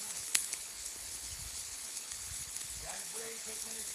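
Footsteps shuffling through dry leaf litter on a forest floor, a faint even rustle with a single sharp click about half a second in and some low rumble in the middle. A man's voice comes back near the end.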